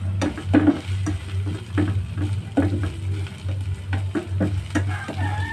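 Sliced onion and minced garlic sautéing in hot oil in a pan, with a light sizzle and irregular scrapes and taps of a utensil against the pan as they are stirred. This is the early stage of sautéing, while the onion softens.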